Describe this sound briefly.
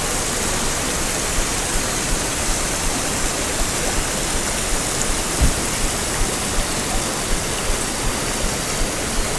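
Shallow river running over rocks: a steady rush of flowing water.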